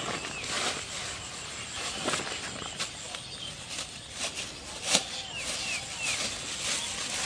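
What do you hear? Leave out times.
Handling noises as fishing gear, a plastic bag and a plastic tub are set down and opened on grass: scattered clicks, knocks and rustles. Short bird chirps sound in the background.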